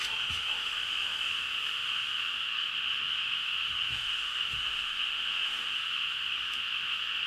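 A steady, dense night chorus of frogs calling, with a few soft knocks as a griddle pan is handled on the table.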